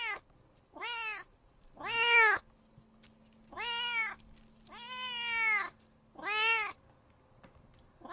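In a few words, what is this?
cat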